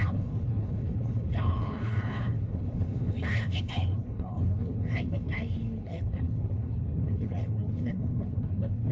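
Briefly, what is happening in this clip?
Steady low road rumble inside a moving car's cabin, with people talking over it.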